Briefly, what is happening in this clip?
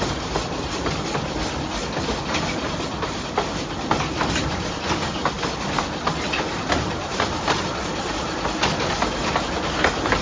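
Narrow-gauge railway train running, heard from aboard: a steady rumble of wheels on the track with frequent irregular clicks and rattles from the rail joints and carriage.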